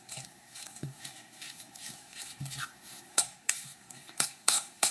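A fork mashing drained salmon in a stainless steel bowl: irregular clicks and scrapes of the fork against the metal, coming more often in the second half.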